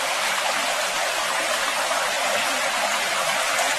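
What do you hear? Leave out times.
Forest stream running steadily over rocks, an even, unbroken rush of water with no low rumble.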